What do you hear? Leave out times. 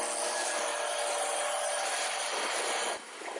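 Gas-powered handheld leaf blower idling.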